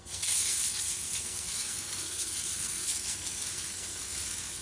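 Water spraying from a garden hose nozzle onto a concrete kennel floor: a steady hiss that starts about half a second in and stops near the end.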